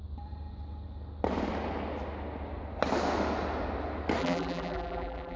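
Badminton racket strikes on a shuttlecock during a rally, three sharp cracks about a second and a half apart, each followed by a long echo in the sports hall, over a steady low hum.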